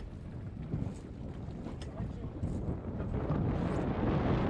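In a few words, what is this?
wind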